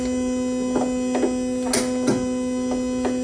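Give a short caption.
Roland BN-20 printer running its ink-fill pump cycle, pumping ink through the supply lines into a newly installed printhead's dampers.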